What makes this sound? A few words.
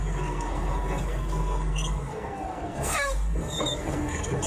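wheel loader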